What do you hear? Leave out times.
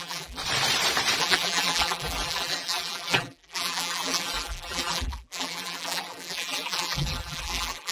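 Clear cellophane bag crinkling and crackling as it is handled around plastic toy pieces.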